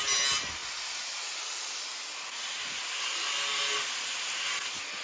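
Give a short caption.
Angle grinder with a thin cutoff wheel cutting along a crack in an aluminum water tank, opening the crack up for re-welding.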